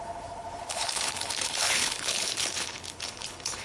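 Cellophane bag crinkling as it is handled and turned over, with a paper pack inside. The crinkling starts about a second in and goes on for about three seconds in short crackles.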